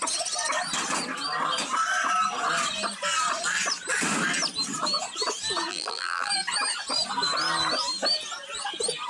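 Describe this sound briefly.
A crowd of young chicks peeping, many high chirps overlapping continuously.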